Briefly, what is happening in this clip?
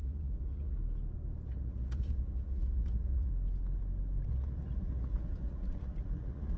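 A vehicle driving: a steady low rumble of engine and tyres.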